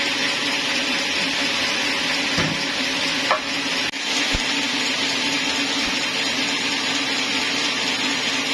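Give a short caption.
Band sawmill running steadily without cutting, a constant hum and hiss.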